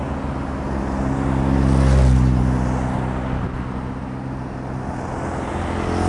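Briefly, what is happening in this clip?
Motor vehicles of a cycling race convoy passing one after another on a highway.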